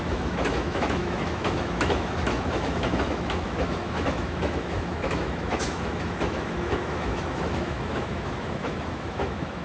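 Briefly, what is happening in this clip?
Bilevel passenger cars of a departing Amtrak Pacific Surfliner train rolling past, a steady rumble with the clickety-clack of wheels over rail joints and scattered sharp clicks.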